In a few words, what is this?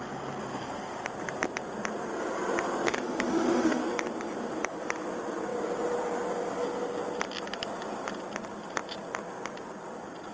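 car engine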